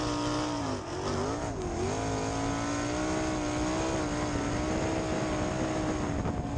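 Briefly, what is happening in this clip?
A 410 sprint car's V8 engine running hard at racing speed, heard from the cockpit.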